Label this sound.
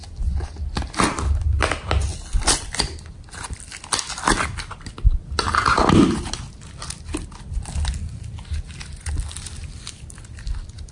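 slime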